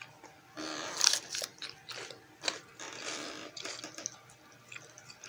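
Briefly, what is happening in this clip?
A dog biting and chewing a piece of raw bell pepper: irregular crisp crunches in short bouts.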